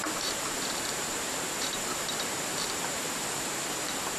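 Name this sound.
screwdriver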